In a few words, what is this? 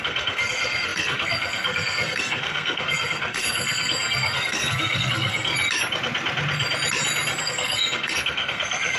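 hammer on anvil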